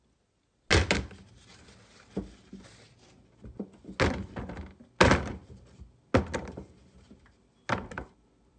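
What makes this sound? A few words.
kitchen sink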